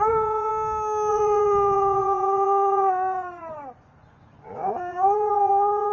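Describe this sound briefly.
Alaskan Malamute howling, copying fire-truck sirens: one long howl trailing off and falling in pitch.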